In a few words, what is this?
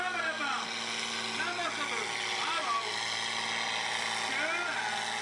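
tractor engine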